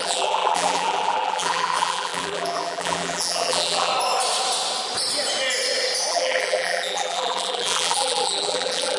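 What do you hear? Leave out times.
A basketball bouncing and being dribbled on a gym floor during play, with indistinct voices of players and onlookers calling out throughout, echoing in the gymnasium.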